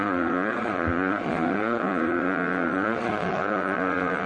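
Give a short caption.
A motor vehicle's engine revving hard.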